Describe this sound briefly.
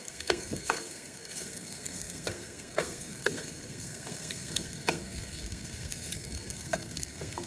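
Bacon and eggs sizzling in a frying pan.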